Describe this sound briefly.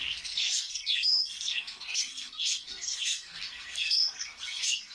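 A flock of zebra finches calling non-stop: many short, high chirps overlapping in a dense, busy chatter.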